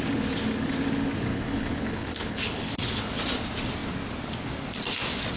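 Cardstock being handled and slid into place on a page: short paper rustles and scrapes, with sharper crinkles a little over two seconds in and again about five seconds in.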